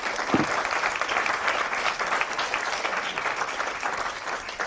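Audience applauding: many hands clapping steadily, with one brief low bump about half a second in.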